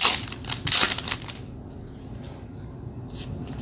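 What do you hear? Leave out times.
Trading card packs being opened by hand: wrappers crinkling and tearing in a quick run of crackles and rips, with cards handled.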